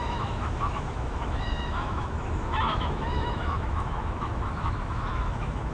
Moorlinse, Sunday afternoon in autumn, many geese gathering at the pond, cyclists and pedestrians passing by, an aircraft, a very loud car at the neary Autobahn, trains and traffic noise
(SD702, Audio Technica BP4025)
Berlin, Germany, 25 October